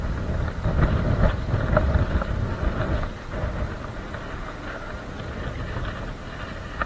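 Outdoor seaside ambience: an uneven low rumble of wind on the microphone, with a few light clicks near the end.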